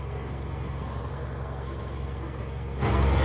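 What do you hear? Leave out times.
Aerial ladder fire truck's engine running steadily.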